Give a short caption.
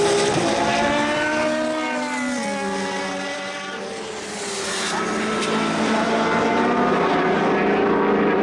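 Endurance race cars accelerating past one after another, their engines climbing in pitch and dropping back at each upshift, with several engines heard at once.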